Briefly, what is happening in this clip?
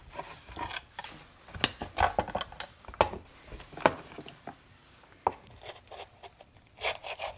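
A knife shucking a horseneck clam on a wooden cutting board: irregular scrapes and clicks of blade against shell, with knocks of shell and knife on the wood.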